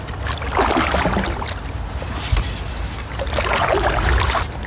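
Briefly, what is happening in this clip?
Canoe paddle strokes pushing through water thick with giant lily pads.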